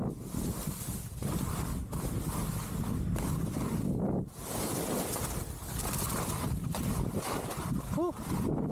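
Skis hissing and scraping through wet spring slush during a fast run, with wind buffeting the camera's microphone. The sound briefly drops out about four and a half seconds in and again near the end, and a short pitched note sounds about eight seconds in.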